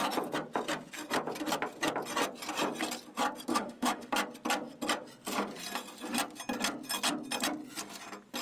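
A flat steel bar scraping and chipping rotten wood off the steel floor of a boat locker, in rapid repeated strokes of wood and metal.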